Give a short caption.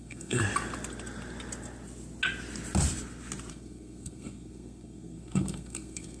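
Irregular clicking and tapping of an African grey parrot's beak at the opening of an aluminium soda can, with a few sharper knocks.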